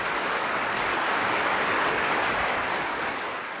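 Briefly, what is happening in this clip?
Audience applauding.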